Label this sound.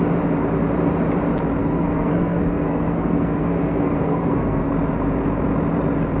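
backhoe loader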